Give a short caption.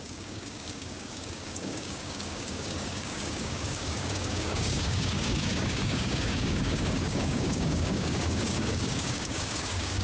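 Heavy rain with rolling thunder.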